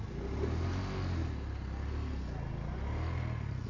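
Small motorcycle engine running steadily at low road speed, heard from on board the moving bike, with road and wind noise.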